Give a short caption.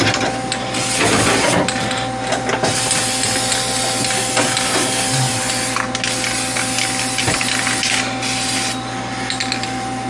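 Aerosol spray-paint can hissing in several long bursts with short breaks between them, with a few sharp knocks and clicks in between, over a steady background hum.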